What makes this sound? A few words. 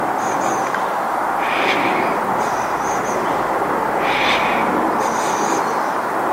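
bird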